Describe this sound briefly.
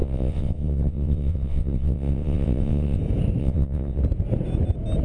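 Wind rushing over the microphone of a paraglider's riser-mounted camera in flight: a loud, steady low buffeting.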